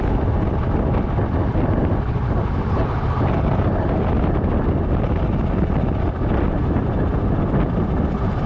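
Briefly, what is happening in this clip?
A motorcycle ridden at a steady pace, with wind rushing over the helmet- or bike-mounted action camera's microphone and the engine and tyre noise blended into a constant rumble.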